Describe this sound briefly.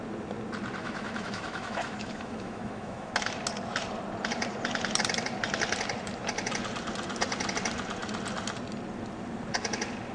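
Airsoft guns firing in bursts of rapid clicking shots.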